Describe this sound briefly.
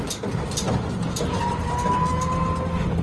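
Ride noise from an open electric rickshaw under way: a steady low rumble of road and wind, with frequent sharp rattling clicks from the frame.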